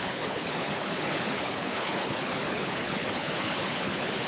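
Ocean surf breaking and churning against a rocky cliff base: a steady rush of white water.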